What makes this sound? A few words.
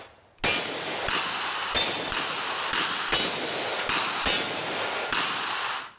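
gunshot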